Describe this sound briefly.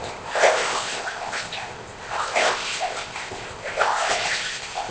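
Soybeans being churned by hand in a plastic drum to mix in tempe starter (ragi).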